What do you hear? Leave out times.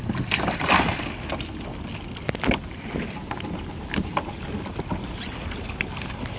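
Water splashing and sloshing around a swimmer and a capsized plastic fishing kayak while it is righted, with irregular small splashes and knocks over a steady rumble of wind on the microphone.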